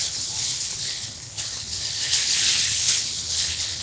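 Thin disposable plastic gloves crinkling and rustling against hair as it is parted and sectioned by hand, a soft crackly hiss that swells and fades.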